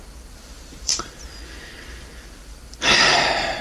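A man sighing: a loud breath out starts near the end and fades over about a second. Before it, about a second in, there is a single sharp click.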